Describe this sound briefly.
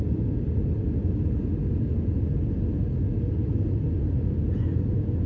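Airliner cabin noise heard from inside the cabin: a loud, steady, deep rumble of engines and airflow with a faint steady hum.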